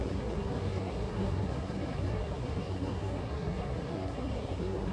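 Steady running noise inside a Hankyu commuter train car moving at speed, a low even rumble from wheels and running gear.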